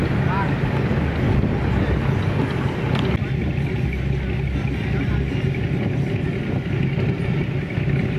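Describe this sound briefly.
Engine and exhaust of a 1950s American convertible running with a steady low rumble, a racket, as the car drives past and away.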